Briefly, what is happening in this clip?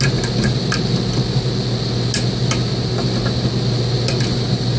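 A lock pick clicking against the serrated pins of a Mul-T-Lock Interactive cylinder. The small, sharp clicks come at an irregular pace over a faint steady hum.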